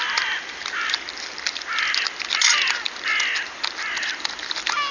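Birds calling: short, harsh, caw-like calls repeating about half a dozen times, the loudest about two and a half seconds in, with light clicks and rustles between them.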